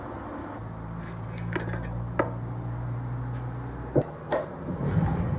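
Dishes and containers being handled on a kitchen table: a few sharp clicks and knocks, coming thicker in the second half with the loudest knock near the end. A steady low hum runs under the first part and stops about three and a half seconds in.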